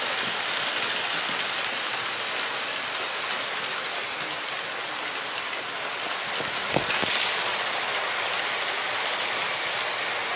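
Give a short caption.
Model trains running on three-rail O-gauge tinplate track, a steady rolling hiss and rumble from the wheels and motors.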